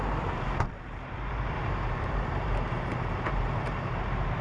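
Heavy diesel engine idling steadily with a low, even hum. A single sharp knock comes about half a second in.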